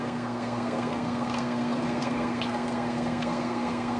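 Oxyhydrogen (HHO) torch flame burning steadily as it cuts an aluminum drink can: an even hiss with a constant low tone underneath, scattered faint crackles, and bubbling from the water bubbler that feeds the gas.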